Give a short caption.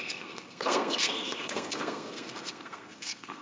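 Tennis rally on an indoor hard court: a series of sharp racquet-on-ball cracks and ball bounces, each echoing through the large indoor hall, with the players' footsteps and shoe shuffles between shots.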